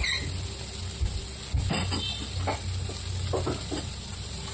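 Boiled chickpeas sizzling in oil in a kadhai, while a steel spatula scrapes and knocks against the pan several times as they are stirred.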